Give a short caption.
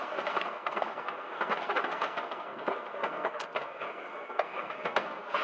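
Many fireworks going off at once: a dense, continuous crackling and popping with frequent sharper bangs.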